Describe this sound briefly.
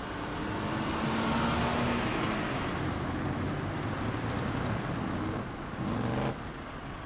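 Small Renault Kangoo van driving up and pulling in to the curb, its engine running.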